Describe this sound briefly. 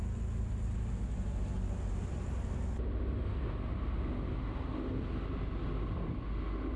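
BMW R1200 GS Adventure's boxer-twin engine running steadily as the motorcycle is ridden, a constant low rumble under wind and road noise on the bike-mounted camera.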